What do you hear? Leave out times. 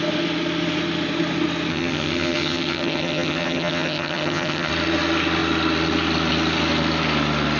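John Deere 1025R compact tractor's three-cylinder diesel running under load as it drives a flail mower through blackberry vines.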